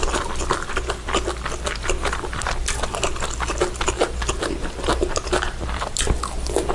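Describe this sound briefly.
Close-miked mouth sounds of a person chewing a mouthful of pad thai (stir-fried rice noodles with shrimp and bean sprouts), with sharp clicking bites scattered through.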